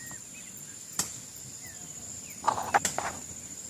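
Insects trilling steadily at a high pitch in the background, with a few sharp clicks and a brief rustle about three quarters of the way in.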